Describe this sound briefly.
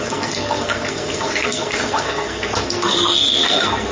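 Batter-coated green chillies (mirchi bajji) deep-frying in hot oil in a steel pan: a steady sizzle full of small crackling pops.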